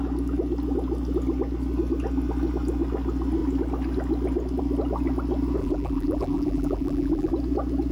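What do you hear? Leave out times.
A few light clicks and knocks of tubing and gear being handled in a plastic bucket.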